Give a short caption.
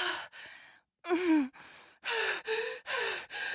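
A woman coughing and gasping for breath over and over in short bursts with brief pauses between, recovering after being choked.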